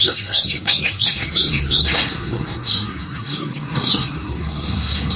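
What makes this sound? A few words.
bird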